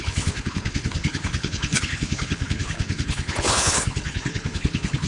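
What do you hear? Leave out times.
A small engine runs steadily throughout with a low, even pulsing.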